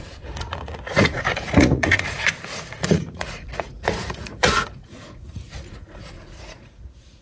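Knocks, scrapes and rattles of a bulky plastic appliance being gripped, lifted and shifted about. There is a run of irregular sharp knocks between about a half and four and a half seconds in, then only faint rubbing.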